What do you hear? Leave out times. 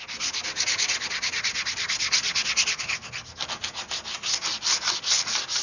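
Hand sanding of an MDF speaker cabinet.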